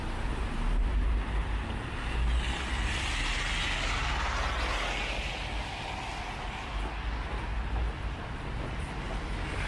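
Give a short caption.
Road traffic on a wet, slushy city street: a steady rumble of passing vehicles.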